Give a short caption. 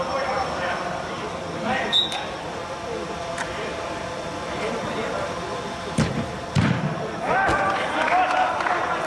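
Footballers shouting and calling to each other during a match, with a few sharp thuds of the ball being kicked, inside an inflatable sports dome.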